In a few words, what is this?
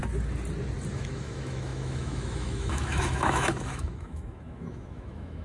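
power drill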